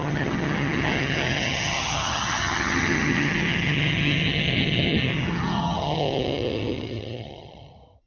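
Roar of a Soyuz rocket launch, a loud rushing noise with a whoosh that sweeps up in pitch over several seconds and then drops sharply, fading out near the end.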